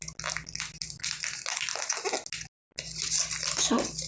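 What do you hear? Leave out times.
Sheet of paper being folded and creased by hand against a hard book cover: irregular rustling and crinkling strokes.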